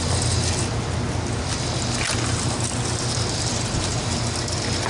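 Steady low hum of a boat motor running slowly while dragging baits, under wind and water hiss, with a sharp click a little over two seconds in and a smaller one near the end.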